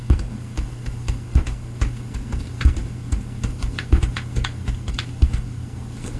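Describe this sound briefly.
Light, irregular tapping and clicking close to the microphone.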